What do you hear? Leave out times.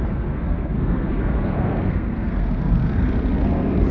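Airbus A330-200 jet engines at climb power after takeoff.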